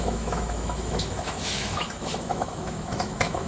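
Chicken soup boiling hard in a stainless steel stockpot, bubbling and ticking, after the metal lid is lifted off at the start.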